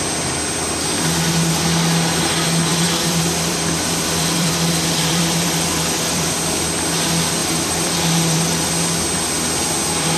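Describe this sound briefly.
A vertical CNC router's high-speed spindle whines steadily while its cutter mills grooves into a composite panel, with the dust extraction running.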